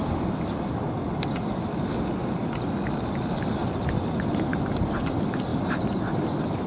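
Two cats chewing food from a plastic dish: small irregular clicks and smacks, faint over a steady low outdoor rumble.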